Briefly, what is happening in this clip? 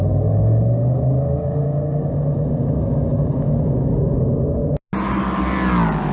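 LMP3 prototype race cars' V8 engines running and revving in the pit lane, the engine note repeatedly rising and falling.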